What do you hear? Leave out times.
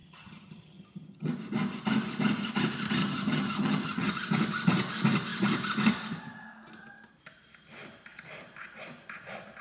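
Needle file rasping on a small 18K gold piece held against a wooden bench pin.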